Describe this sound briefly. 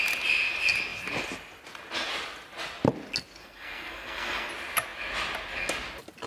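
Hand tools clicking and knocking against the metal body of an ABS pump and modulator assembly as it is worked apart, in irregular taps.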